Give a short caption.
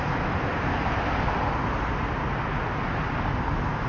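Steady road traffic: engines and tyre noise from cars passing on a multi-lane city street.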